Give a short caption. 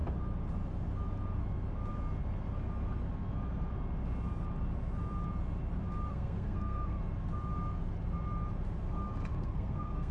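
A truck's reversing alarm beeping in an even, steady rhythm over the low rumble of a diesel semi-truck engine, heard from inside the cab.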